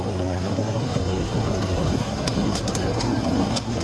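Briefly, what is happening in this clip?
Boeing 737-300 rolling down the runway after touchdown, heard from the cockpit: a steady rumble of the wheels on the runway over engine noise.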